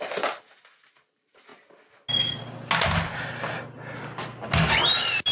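A house door being unlatched and opened: sharp latch clicks and the hinges squeaking in rising glides that settle into a held high squeal, over a steady low hum.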